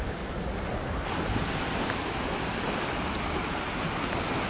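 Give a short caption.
Soft, steady sea ambience beside a calm sea: an even hiss of small waves, with a low wind rumble underneath.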